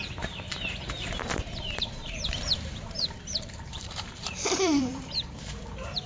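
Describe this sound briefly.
Young broiler chicks peeping: many short, high, falling peeps one after another.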